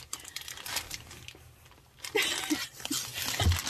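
Thin clear plastic bag of yarn crinkling as it is handled, faint at first. A few short vocal sounds come a little past halfway, and a dull thump near the end is the loudest sound.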